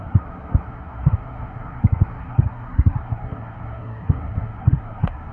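Irregular low thumps, about a dozen, over a steady hiss on an outdoor microphone, with one sharp click about five seconds in.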